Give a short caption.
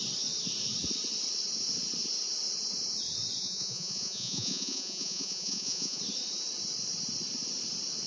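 Steady high-pitched shrilling of insects.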